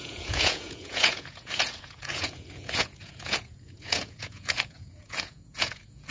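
Quick scratchy rubbing strokes, about two a second, from a hand rubbing a dog's head and neck as it lies on dry leaves.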